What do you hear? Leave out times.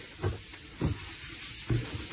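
Microfibre cloth wiping and drying a quartz countertop, faint, with a series of soft, irregular thumps.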